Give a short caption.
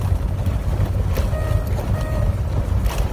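Car driving on a gravel road, heard from inside the cabin: a steady low rumble of tyres on loose gravel.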